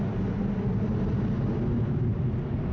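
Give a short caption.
Two IAE V2530-A5 turbofans of an Airbus A321 at takeoff thrust during the takeoff roll and lift-off. There is a high fan whine that slowly falls in pitch.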